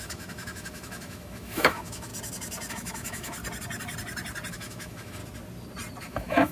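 Copic alcohol marker's brush nib stroking quickly across cardstock, a faint rapid scratching, with a light tap about one and a half seconds in and another near the end.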